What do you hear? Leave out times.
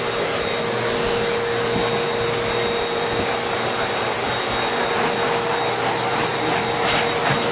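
Electric appliance motor running steadily, a constant whirring with a steady whine and low hum, as from a vacuum cleaner or blower.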